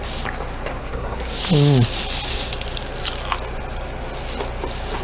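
Crunchy bites and chewing of a fried onion ring, heard as scattered small crackles. About two seconds in comes a brief hum that falls in pitch, the loudest sound.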